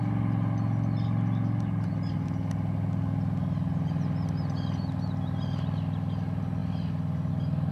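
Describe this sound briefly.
Baja 240 boat's V8 engine running steadily.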